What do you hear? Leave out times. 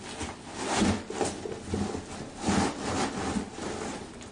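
Rustling and scraping of flocked artificial Christmas tree branches being handled and pushed into a cardboard box. A few separate knocks come first.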